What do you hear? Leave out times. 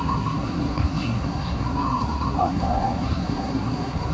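Birds calling over and over.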